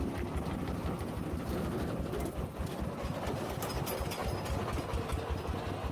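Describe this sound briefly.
Single-cylinder diesel engine of a homemade three-wheeled công nông dump truck, running with a steady, evenly spaced chugging beat.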